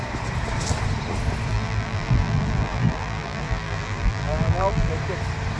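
Wind buffeting the microphone, a gusty low rumble, with a brief mutter of speech a little before the end.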